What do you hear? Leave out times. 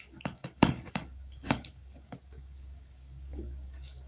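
A serving spoon knocking and scraping against a plastic bowl and plate as chicken gravy is spooned onto rice: a scatter of light clicks.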